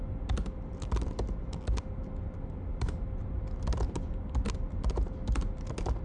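Typing on a computer keyboard: irregular keystrokes, about two or three a second, with short pauses between bursts, over a faint steady hum.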